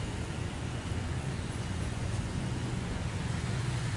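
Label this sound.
traffic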